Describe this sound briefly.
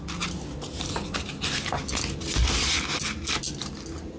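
Plastic banknotes and clear plastic binder pockets crinkling and rustling faintly as they are handled, with small clicks as the pockets are turned on the binder rings.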